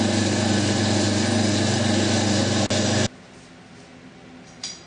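Benchtop drill press running and boring a pin hole through a parang's steel tang: a steady motor sound with cutting noise, dipping briefly just before it cuts off suddenly about three seconds in. After that only faint room tone remains, with a small click near the end.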